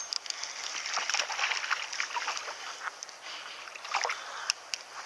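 Irregular splashing and sloshing at the water surface as a hooked trout thrashes, mixed with sharp crackles and rustles.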